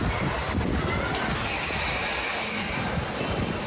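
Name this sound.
wind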